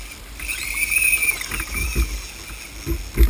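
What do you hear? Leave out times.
Ocean water sloshing and slapping against a kayak hull, heard as uneven low bumps through the kayak-mounted camera.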